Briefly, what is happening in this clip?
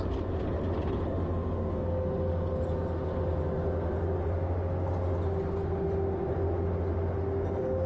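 Diesel engine of a Takeuchi compact earthmoving machine running steadily under load while backfilling, with a whine that shifts in pitch.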